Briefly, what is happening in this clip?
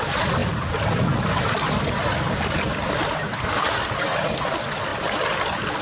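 Harbour ambience: wind gusting on the microphone over lapping water, with swells of low rumble.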